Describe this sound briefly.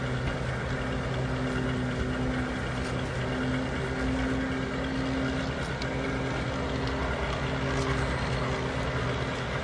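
G-scale model locomotive running along garden track, a steady drone with an even pitched hum, heard from aboard the moving train.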